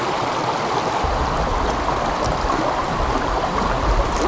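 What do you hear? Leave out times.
A stream flowing steadily, with a few faint clicks and a low rumble now and then.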